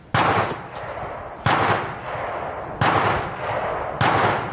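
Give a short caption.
Rifle shots from a US Model 1896 Krag–Jørgensen in .30-40 Krag fired at a steel gong.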